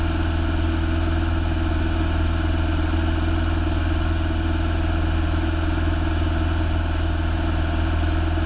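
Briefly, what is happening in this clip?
Steady drone of a single-engine light aircraft's piston engine and propeller in flight, heard from inside the cockpit: a strong low hum that does not change.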